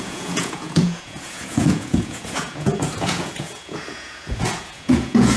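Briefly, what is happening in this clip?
A sealed cardboard shipping case being cut open and unpacked by hand.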